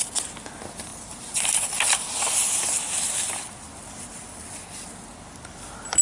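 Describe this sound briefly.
A plastic zip bag of small injector parts rustling and crinkling as it is handled, with a few faint clicks.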